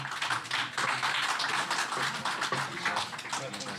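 A roomful of people clapping, with voices mixed in. It starts suddenly and dies away near the end.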